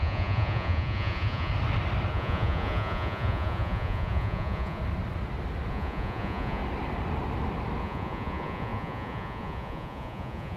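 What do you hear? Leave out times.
Boeing 747-400's four turbofan engines at takeoff thrust on the takeoff roll.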